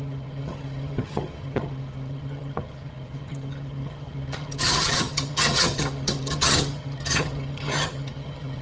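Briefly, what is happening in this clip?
Plywood panel and metal bar clamps handled during a glue-up: light wooden knocks and taps.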